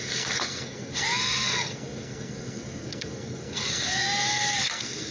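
Cordless drill driving the terminal screws of a magnetic contactor, in two short runs about two seconds apart. Each run is a whine that rises as the motor spins up and then holds steady. A few sharp clicks come between the runs.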